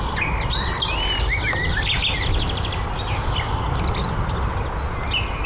Piste cyclable, Seyssel, France - Premier rossignol
A la sortie de Seyssel sur la piste cyclable près du Rhône arrêt pour écouter mon premier rossignol de l'année.
17 April, 17:15